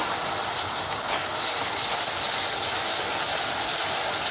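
Tomato purée sizzling as it fries in hot oil and masala in a kadhai, just after being poured in: a steady crackling hiss.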